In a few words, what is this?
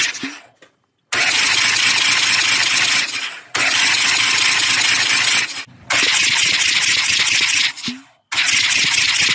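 engine starter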